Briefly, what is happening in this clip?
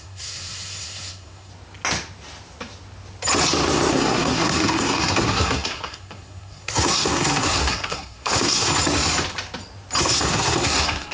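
Sears/David Bradley U4D two-stroke chainsaw primed by hand: a short hiss.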